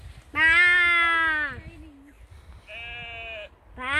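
A person imitating a sheep with a loud, long, drawn-out 'baa' that sags slightly in pitch. About three seconds in, a fainter, shorter and higher bleat follows, which sounds like a distant sheep answering.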